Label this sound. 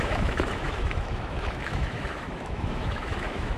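sea waves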